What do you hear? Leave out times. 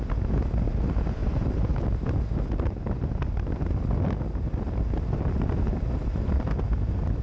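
Steady wind rush buffeting the microphone of a BMW GS motorcycle riding at road speed, with the bike's running and road noise beneath it.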